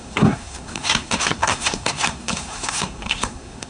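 Tarot cards being handled: cards slid off the deck and laid down on the hard table top, giving a string of soft, irregular card clicks and slides.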